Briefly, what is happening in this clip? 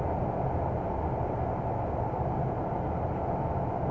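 A 060-DA (LDE2100) diesel-electric locomotive heard from inside its cab while under way: its Sulzer diesel engine runs steadily over the rumble of the wheels on the rails.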